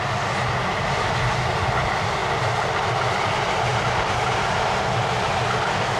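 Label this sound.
electric train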